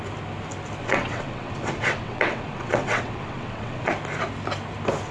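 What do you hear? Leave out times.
Chef's knife slicing a bell pepper into strips on a hard cutting board.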